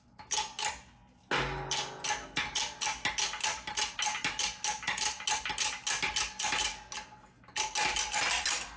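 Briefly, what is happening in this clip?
Hydraulic shop press pushing a bearing off a Triumph TR6 differential shaft. A few scattered clicks.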